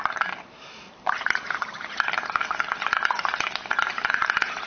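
Blowing through a drinking straw into a bowl of soapy bubble solution mixed with tempera paint: fast, crackly bubbling as a froth builds up. It breaks off for about half a second, about a second in, then starts again.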